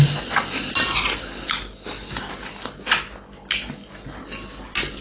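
A short closed-mouth 'mmm' hum at the start, then a metal spoon clicking against a ceramic soup bowl several times, with quiet eating noises between.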